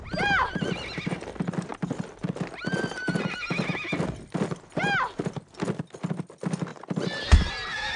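Horses' hooves clattering throughout, with several whinnies: a short one about half a second in, a longer one around two and a half to three and a half seconds in, and more near the middle and end.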